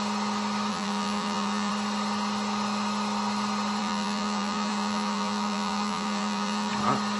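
Harbor Freight 1500-watt heat gun running steadily, its fan blowing hot air with a steady hum.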